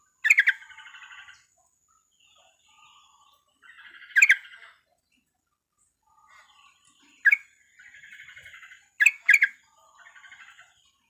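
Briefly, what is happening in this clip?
Female yellow-vented bulbul (trucukan) calling, the call used to lure males into answering.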